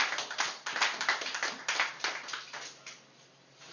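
A small audience clapping, the separate claps easy to pick out, thinning and dying away about three seconds in.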